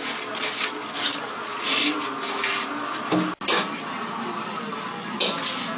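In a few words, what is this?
aluminium foil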